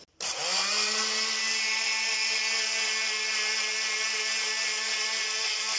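Electric blender (mixer-grinder) motor blending mint leaves with water: it switches on just under half a second in, spins up quickly to a steady whine, and runs evenly until it is switched off near the end, its pitch starting to fall as it winds down.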